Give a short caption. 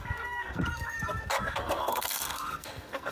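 Gamecock roosters crowing and clucking: two long crows.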